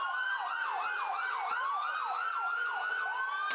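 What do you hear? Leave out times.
Several police sirens sounding at once: a fast yelp for most of the time.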